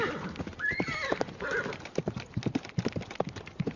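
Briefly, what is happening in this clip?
Horse galloping: a fast, continuous run of hoofbeats.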